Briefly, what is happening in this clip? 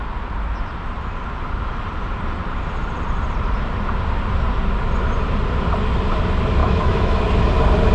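A diesel locomotive and freight wagons passing close by, with wheels clacking over the rails.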